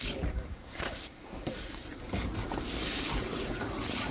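Handling noise from a phone held in the hand: two sharp knocks in the first second, then a steady rustle of clothing against the microphone with small ticks.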